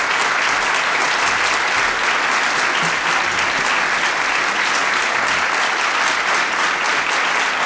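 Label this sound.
applause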